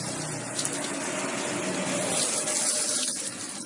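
Granules of TSP (triple superphosphate) fertilizer pouring from a plastic bag onto the soil, a steady hiss.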